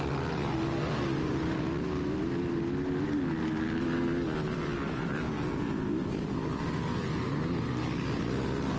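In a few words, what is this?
dirt bike engine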